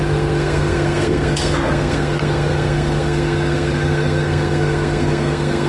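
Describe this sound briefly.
Steady low electrical hum of a kitchen background.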